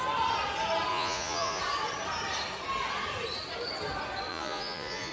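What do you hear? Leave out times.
Basketball bouncing on a hardwood gym court amid overlapping voices of players and spectators, echoing in a large hall.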